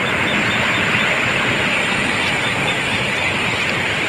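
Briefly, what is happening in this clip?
Steady rushing of a river's flowing water, an even hiss.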